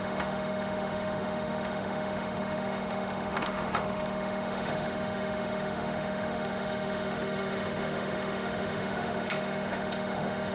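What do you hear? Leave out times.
Small engine of a portable generator running at a steady, unchanging hum. Scattered light metallic clicks and clinks come from a new electric drum-brake backing plate being handled and fitted onto a trailer axle spindle.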